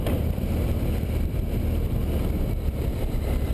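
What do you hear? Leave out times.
Motorcycle engine running steadily at cruising speed with wind noise, heard from a camera mounted on the bike.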